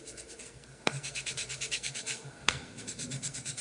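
Hands massaging oiled hair on a scalp: quiet, fast, even rubbing strokes through the hair, with two sharp clicks, one about a second in and another a second and a half later.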